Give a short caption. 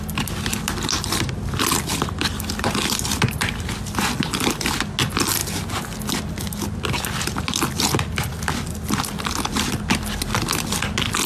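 Hands poking, pressing and kneading thick slime, making a dense run of irregular crunchy crackles and pops.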